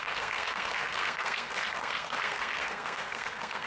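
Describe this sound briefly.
Audience applauding, a steady crowd of clapping hands.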